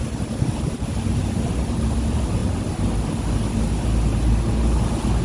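Steady low rumble of wind buffeting the phone's microphone, over the background hum of city traffic.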